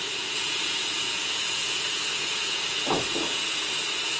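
Pressure cooker cooking beans, hissing steadily as steam vents under pressure.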